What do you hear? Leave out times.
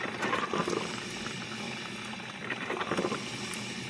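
Coffee maker brewing: a steady watery hiss.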